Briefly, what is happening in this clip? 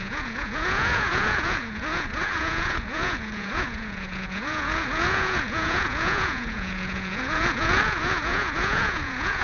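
Small two-stroke nitro glow engine of a 1/8-scale RC8B off-road buggy, heard close up from on board. It revs up and down continually under throttle, and several times drops back to a low idle before revving again.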